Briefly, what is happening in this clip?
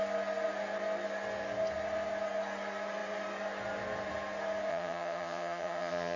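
Foreman TB1835 mini lathe running steadily, its spindle motor and gears giving a constant whine while the tool takes a cut on a metal rod.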